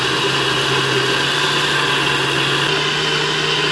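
Countertop blender motor running steadily, puréeing broccoli and carrot soup, with a constant low hum that steps up slightly in pitch about three seconds in.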